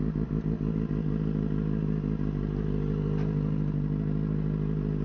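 Benelli 600i's four-cylinder engine running close by at low speed. It throbs unevenly for the first second or so as the bike creeps in, then settles into a steady idle.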